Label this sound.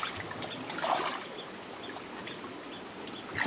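water splashing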